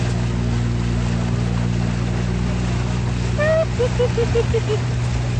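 A motorboat's engine runs steadily with a low droning hum, with wind and water noise over it. About three and a half seconds in, a brief run of short high-pitched notes sounds over the engine.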